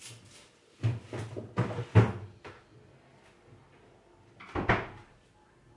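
A series of household knocks and clatters: a few light ones at first, a cluster of several between one and three seconds in, and another loud one about five seconds in.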